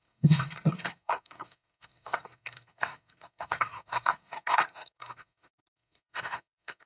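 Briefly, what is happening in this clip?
Hand rubbing and crushing spices and garlic into a root in a plate, with scraping against the plate. It comes as irregular bursts of crunching and scraping.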